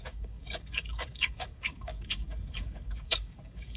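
Close-up mouth sounds of eating fried chicken: a string of irregular wet clicks and smacks as the gristle and bone ends are chewed and sucked, the loudest a little past three seconds in.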